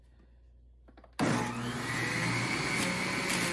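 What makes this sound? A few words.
juicer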